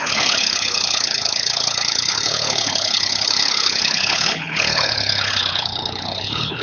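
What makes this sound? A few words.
tractor engine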